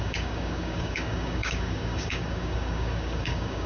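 Small shimmer-spray mist-pump bottle being pressed five times at uneven intervals, each press a short, sharp spritz.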